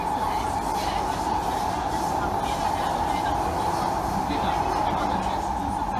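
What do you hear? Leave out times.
Singapore MRT C751B train heard from inside the car while running between stations: a steady rail rumble and hiss with a constant whine, and the air conditioning running.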